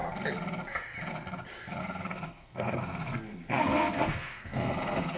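Dog growling in play during a tug-of-war over a toy: a string of long, rough growls broken by short pauses.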